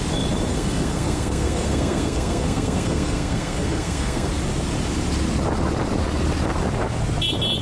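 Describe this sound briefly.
Motorcycle engine running in dense city traffic, with a steady rush of wind and road noise. Short vehicle-horn toots come from time to time, about seven over the stretch, some in quick pairs.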